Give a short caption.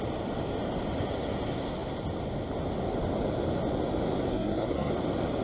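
Ocean surf breaking and washing over a rock ledge, with wind rumbling on the microphone: a steady wash of noise with no distinct events.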